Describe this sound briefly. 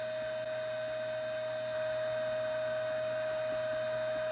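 Vacuum cleaner running steadily with a strong high whine, its stocking-covered nozzle sucking up loose scenery grass.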